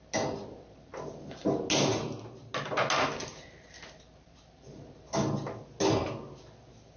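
A scattered series of sharp clicks and short metallic rattles: scissors snipping the tail off a nylon zip tie and black steel wire grid panels of a storage-cube system being handled and knocked together. The sharpest, loudest click comes a little over one and a half seconds in.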